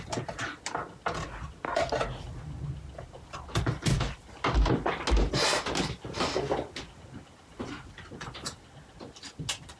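Clear acrylic cutting plates from a hand-cranked die-cutting machine being handled and pulled apart: scattered clicks and taps of plastic, with two low thumps about four and a half and five and a half seconds in.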